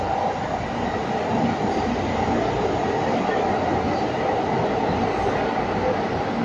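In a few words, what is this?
metro train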